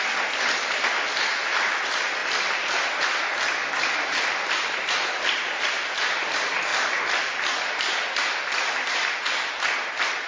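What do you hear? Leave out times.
Audience applauding, starting at once and holding steady.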